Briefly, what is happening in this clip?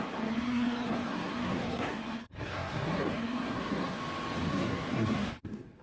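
Cordless stick vacuum cleaner running, a steady motor rush with a hum and a whine.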